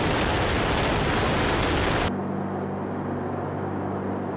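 Loud rushing roar of airflow and engines picked up by a camera mounted on a Tu-95 bomber in flight. It cuts abruptly about halfway through to a quieter, steady low aircraft engine drone with a fixed pitch.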